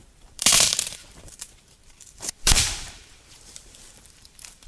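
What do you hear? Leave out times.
A long wooden branch being swung and struck against wood.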